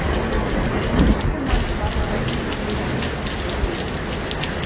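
Steady outdoor noise with a fluctuating low rumble and faint distant voices, typical of wind on a phone microphone at an open sports field. The noise changes character about one and a half seconds in, where the recording cuts.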